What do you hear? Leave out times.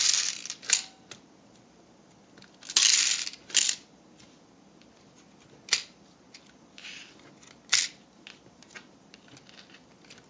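Small plastic toy vending-machine candy dispensers clicking as they are worked, with small round mints clattering down into the plastic dispensing trays.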